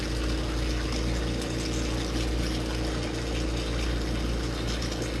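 Steady hiss and rush of a lampworking bench torch flame while a glass tube is heated in it, over a constant low hum.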